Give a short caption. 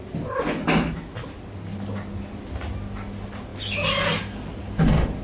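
Domestic long-haired cats moving about on a carpeted floor, with a few short cat sounds and about five sharp knocks or thumps.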